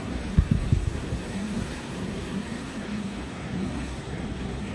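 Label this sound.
factory machinery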